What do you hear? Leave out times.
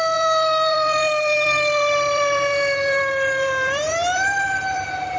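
Fire engine siren starting up as the truck pulls out.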